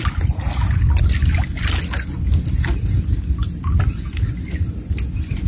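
Water lapping and trickling against the hull of a small boat at sea, over a steady low rumble, with scattered light knocks and splashes.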